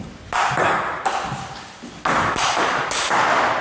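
Table tennis ball being hit by bats and bouncing on the table in a rally: about seven sharp clicks at uneven spacing, each trailing a long, ringing echo.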